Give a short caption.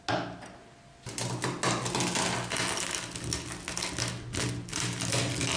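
Antique hand-lever bread slicer's curved steel blade cutting through a crusty loaf: a sharp click.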